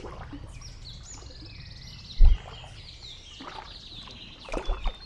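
Small birds singing in the bankside trees: a string of short high chirps and one fast trill, over faint outdoor hiss. A single short thump about halfway through is the loudest sound.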